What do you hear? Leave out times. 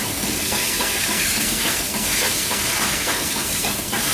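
Crows cawing repeatedly over a low hum.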